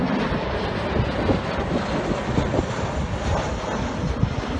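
Boeing 737-based E-7A Wedgetail's two turbofan jet engines passing overhead: a steady rushing jet noise.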